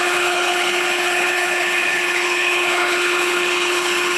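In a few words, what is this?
vacuum cleaner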